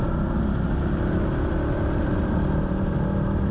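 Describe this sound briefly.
Motorcycle engine running on the move, its pitch rising and falling several times with throttle and speed. A heavy rumble of wind on the microphone sits under it, with a few brief knocks.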